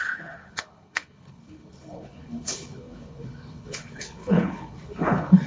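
Background noise from a faulty DC motor being tested: several sharp clicks and knocks over a faint low hum. Stifled laughter comes in near the end.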